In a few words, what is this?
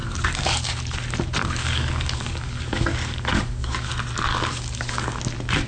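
slime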